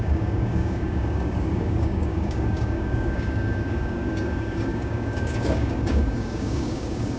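A tram running slowly on its rails, heard from inside the car: a steady low rumble with a faint steady high whine and a few light clicks.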